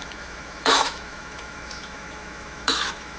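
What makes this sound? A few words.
spoon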